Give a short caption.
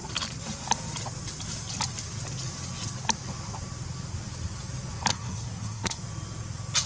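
Sparse sharp crackles and light rustles of dry leaves and twigs as macaques move and handle food on leaf-strewn ground, about half a dozen distinct clicks, over a faint steady background hum.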